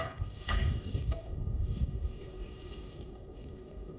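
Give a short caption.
Pieces of fatty meat sizzling in a hot cast-iron skillet.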